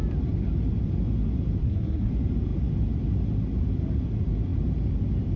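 Steady low rumble inside the passenger cabin of a Boeing 737-800 on approach to land: the engines and the airflow over the fuselage.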